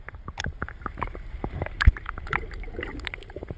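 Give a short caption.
Water splashing and sloshing around a camera in a waterproof housing, broken by several sharp knocks on the housing.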